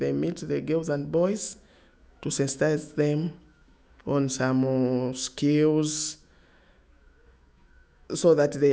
Sinazongwe Primary, Senior Teachers Office, Sinazongwe, Zambia - Expectations on girls...
Over the 50 years since it was established, the school didn’t have one female head teacher… Mrs Chilowana Senior Teacher tells us. In the main part of the interview, we ask Mrs Chilowana to describe for us the social expectations on girl and boy children in the rural community... Mrs Chilowana has been in the teaching services for 25 year; the past 10 years as a Senior Teacher at Sinazongwe Primary/ Secondary School.
the entire interview can be found here: